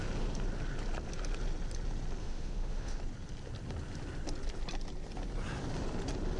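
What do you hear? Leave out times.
A mountain bike rolling fast down a dirt forest trail: a steady low rumble of tyres and wind buffeting the microphone, with frequent sharp clicks and rattles from the bike as it goes over bumps.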